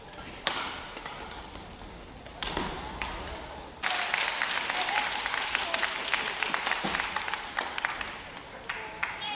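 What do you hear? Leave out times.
Badminton doubles rally: sharp racket hits on the shuttlecock and shoe squeaks on the court floor.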